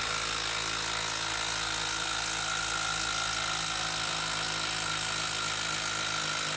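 Makita 12-volt brushed impact driver hammering continuously in reverse, backing a long structural screw out of pressure-treated wood. It cuts off abruptly near the end as the screw comes free.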